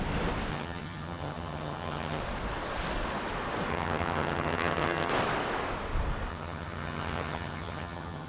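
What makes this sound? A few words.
ocean surf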